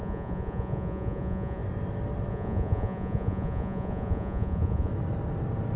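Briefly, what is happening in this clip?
Car engine accelerating hard from a standstill, heard inside the cabin.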